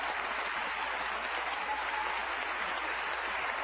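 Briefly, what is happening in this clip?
Large crowd applauding steadily, with a few voices cheering over the clapping.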